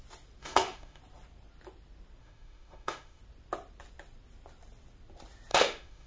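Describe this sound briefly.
Floral tape pulled off its roll in short, sharp rips as it is wrapped over floral foam in a plastic container, about four loud rips with fainter crackles and handling noises between.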